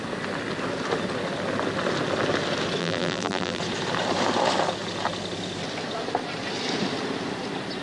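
An Opel saloon car driving along a gravel track: tyres crunching over loose stones, with small clicks of gravel, over a running engine. It is loudest around the middle and eases off toward the end.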